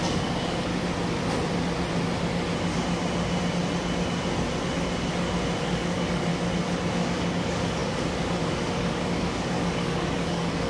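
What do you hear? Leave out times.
Long Island Rail Road electric train pulling out of an underground station and running off into the tunnel: a steady hum and rumble that holds level.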